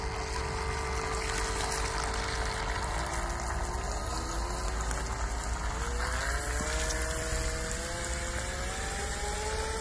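Electric motor and propeller of a small FT007 RC speedboat whining, holding one pitch at first, then climbing steadily in pitch from about two and a half seconds in as the boat speeds up. A steady rushing noise runs underneath.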